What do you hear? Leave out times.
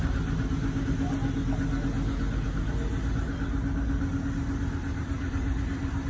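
A machine running steadily with a low hum.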